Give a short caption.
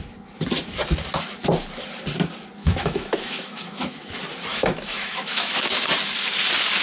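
Taped cardboard shipping box being cut and opened by hand: scattered knocks and taps of the box and hands.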